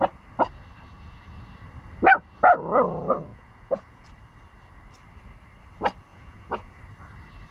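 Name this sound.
dog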